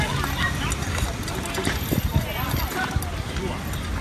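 Two dogs eating side by side from a hand-held metal bowl: quick clicks and crunches of mouths and teeth against the bowl and the food, a little denser about halfway through.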